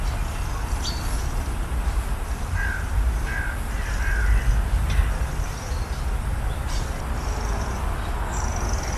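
A bird calling three times in quick succession, crow-like caws, over a steady low rumble.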